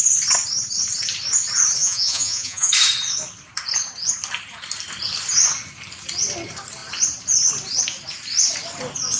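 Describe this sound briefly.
Small birds chirping in a quick, high-pitched run of short repeated notes.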